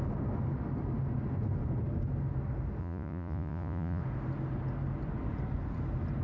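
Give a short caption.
Steady low rumble of road and engine noise from a car driving along a city road, heard from inside the moving car.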